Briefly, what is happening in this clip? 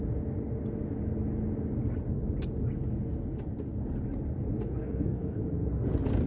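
Truck's diesel engine running steadily as the lorry drives along, heard from inside the cab with low road rumble.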